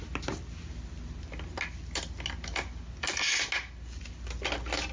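Metal-handled acrylic nail brushes clicking and clinking as they are picked up and sorted, with a short rustling burst about three and a half seconds in.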